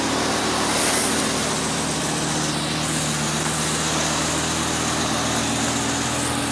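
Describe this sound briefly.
Lamborghini Gallardo V10 idling steadily.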